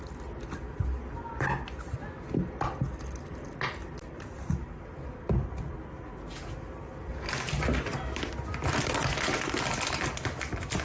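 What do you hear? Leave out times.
Metal spoon and fork clinking and scraping against a ceramic mixing bowl while a tuna, sweetcorn and mayonnaise filling is spooned in and stirred, in scattered sharp clinks.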